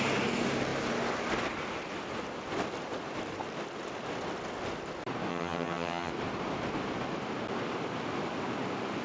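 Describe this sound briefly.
Muddy floodwater rushing across a flooded street in a steady churning torrent.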